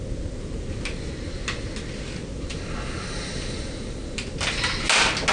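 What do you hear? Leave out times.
Corded landline telephone handset set down on its base.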